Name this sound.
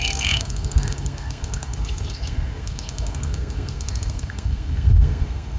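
fishing reel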